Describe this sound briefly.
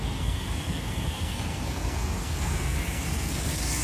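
Diesel engine of a coach bus running as the bus moves slowly forward, with roadside traffic.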